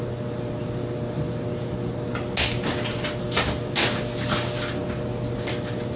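Cosmetic boxes and containers being handled on a table: a few sharp clicks and taps, the two loudest about midway, over a steady low hum.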